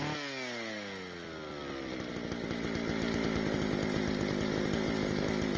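Homelite 750 vintage two-stroke chainsaw engine revved twice in quick succession, its pitch rising and falling back each time, then settling into a steady idle.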